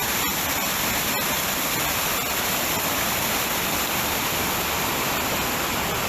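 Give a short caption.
Small rocky stream cascading over boulders.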